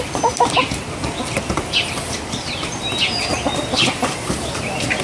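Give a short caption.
Several hens clucking and calling as they feed.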